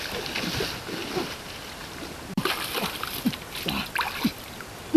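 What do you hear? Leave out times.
Stream water rushing and sloshing around a person wading.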